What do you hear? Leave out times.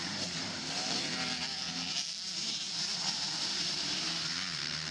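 MX2-class motocross bike engines racing, revs rising and falling as riders take the jumps and corners, with more than one bike passing close.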